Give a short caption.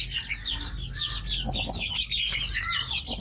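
Many small birds chirping in a dense, unbroken chatter, with chickens calling among them.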